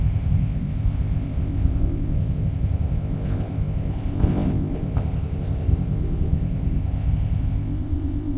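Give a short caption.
Wright StreetLite single-deck bus under way: a steady low rumble with the diesel engine's note rising and falling as the bus speeds up and slows.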